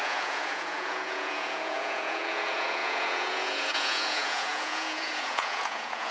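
Engines of a pack of hobby stock race cars running together on the oval, their pitch rising and falling as they rev. There is a single sharp click about five seconds in.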